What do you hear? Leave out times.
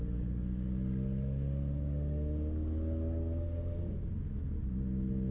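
Subaru WRX's turbocharged flat-four with a straight-piped exhaust, heard from inside the cabin while accelerating through the gears: the engine note climbs, drops at each of three upshifts.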